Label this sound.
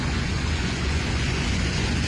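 rain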